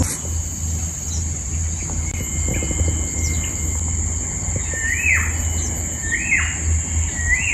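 A steady high insect drone, with a bird repeating a short rising-then-falling call about once a second from around four seconds in. A brief louder noise comes in the first moment.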